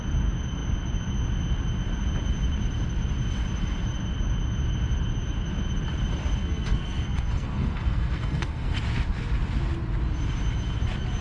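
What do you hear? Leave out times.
Steady low rumble of a shinkansen train.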